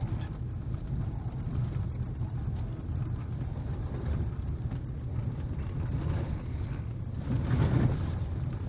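Car cabin road noise: engine and tyres rumbling steadily over a wet, rutted mud-and-slush road. About seven and a half seconds in, a louder whoosh of slush and water splashing up against the car.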